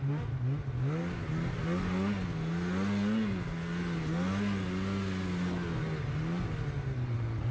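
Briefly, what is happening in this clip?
Snowmobile engine running under throttle while riding. Its pitch mostly holds steady.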